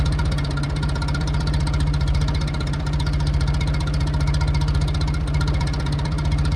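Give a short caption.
1922 Morris Bullnose's 11.9 HP side-valve Hotchkiss four-cylinder engine ticking over steadily, heard at the exhaust.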